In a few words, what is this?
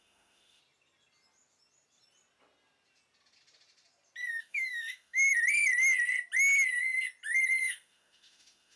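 thrush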